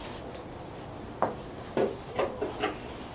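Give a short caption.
Clothes hangers clicking and clinking on a rack.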